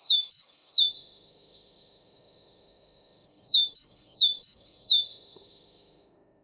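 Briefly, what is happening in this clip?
A small songbird singing two phrases of about eight quick, high notes each, every note falling in pitch.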